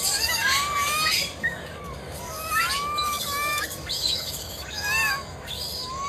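Baby macaque giving a run of short, high, arching coos and whimpers, one after another, the distress cries of an infant.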